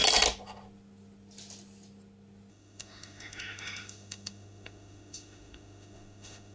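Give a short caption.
Metal rings and barrel of a Wollensak Raptar copy lens clicking and scraping in the hands as it is unscrewed.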